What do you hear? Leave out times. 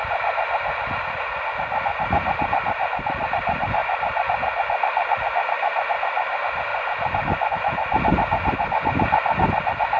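10 GHz amateur radio signal received by rain scatter, heard from the receiver's speaker as a steady, rough, rapidly fluttering buzzy tone with the 'auroral sound' that scattering off rain gives. Irregular low rumbles run underneath.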